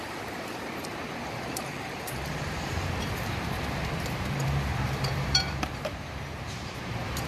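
Steady road traffic noise, a low rumble of passing vehicles that swells about halfway through, with a few light clicks on top.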